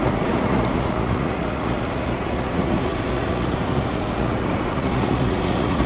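Motorcycle riding at steady speed: a steady wind rush over the bike-mounted action camera's microphone, with the engine's steady low hum underneath.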